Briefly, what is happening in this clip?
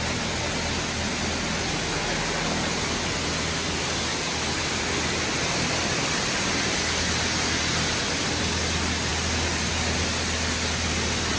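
Steady rushing noise of a PDQ LaserWash 4000 touchless car wash at work.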